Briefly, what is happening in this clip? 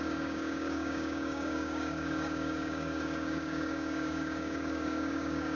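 A passenger boat's engine running at a steady speed: an even drone that holds unchanged throughout.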